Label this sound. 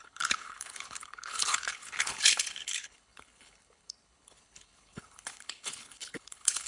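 slime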